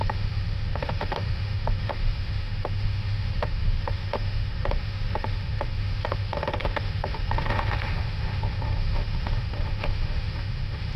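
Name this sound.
clicks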